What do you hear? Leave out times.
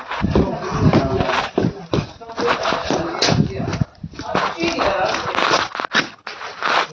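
Irregular rustling and crackling handling noise from a phone being moved about.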